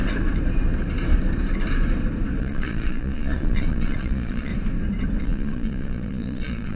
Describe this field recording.
contact mick'ed fence of fallow-deers park